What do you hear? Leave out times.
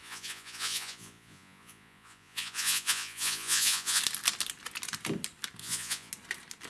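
Foil wrappers of Weiß Schwarz trading-card booster packs crinkling as they are handled and snipped open with scissors, in repeated bursts of crackly rustling and clicks with quieter gaps between.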